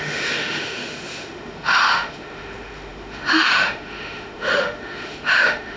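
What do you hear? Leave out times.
A woman breathing hard through her mouth against the burn of a habanero pepper she has just swallowed.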